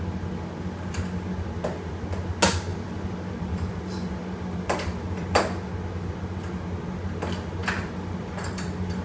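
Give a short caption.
Scattered sharp plastic clicks and knocks from a baby walker's toy tray being handled and the walker shifting on a vinyl tile floor, over a steady low hum.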